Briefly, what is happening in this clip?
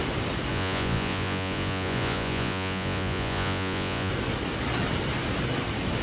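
Automatic sewing machine line for kraft paper bags running: a steady, even machine noise.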